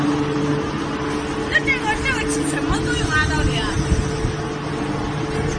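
Soap-making machinery running with a steady low hum, with people talking briefly in the middle.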